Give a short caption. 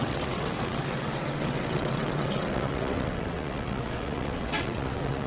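A heavy tanker truck towing a trailer passes close by and pulls away.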